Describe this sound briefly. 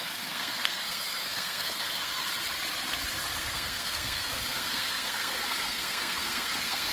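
Backyard pond waterfall running: water splashing and trickling down stacked flagstone ledges into the pond, a steady rushing and gurgling, with some low rumbling now and then.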